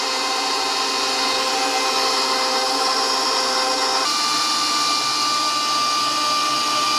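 Stand mixer motor running with a steady whine, its wire whisk whipping egg whites while hot sugar syrup is poured in to make Italian meringue. About halfway through the whine steps up slightly in pitch.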